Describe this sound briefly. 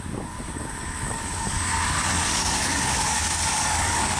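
Deutsche Bahn ICE T electric tilting multiple unit passing at speed.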